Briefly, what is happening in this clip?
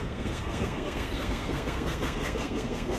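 Empty Koki 50000 container flatcars rolling past, their wheels clicking over rail joints in a steady clickety-clack.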